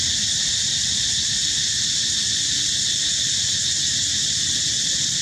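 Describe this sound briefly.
Steady, high-pitched drone of a forest insect chorus, unbroken throughout.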